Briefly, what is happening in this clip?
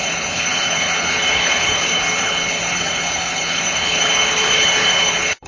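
Cordless stick vacuum cleaner motors running with a steady whine.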